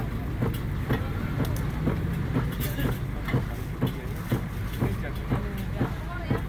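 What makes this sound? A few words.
knocking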